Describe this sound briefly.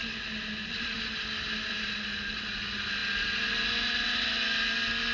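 Radical SR3 race car's motorcycle-derived four-cylinder engine at speed on track, heard onboard with heavy wind rush.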